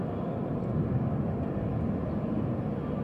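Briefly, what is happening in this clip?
Twin-engine Boeing 767-200 jet climbing away after takeoff.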